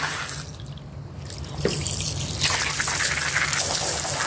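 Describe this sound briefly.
High-pressure water jet spraying onto and rinsing a wet, soapy carpet: a steady hiss and splatter of water.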